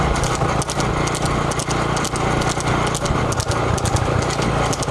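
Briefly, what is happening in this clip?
Racing horse's hooves beating fast and steadily on a paved road as it trots pulling a two-wheeled rekla cart.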